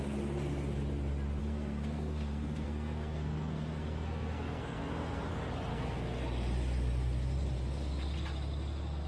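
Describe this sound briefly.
Engines of WWII-era military vehicles driving slowly past close by, one after another.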